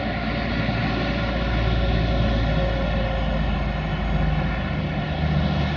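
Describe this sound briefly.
Diesel multiple-unit train engines running.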